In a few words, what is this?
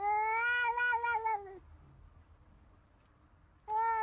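cat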